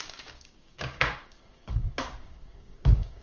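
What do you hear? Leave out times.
Crinkling plastic packet and small clicks as pine nuts are poured from the bag into a plastic blender cup.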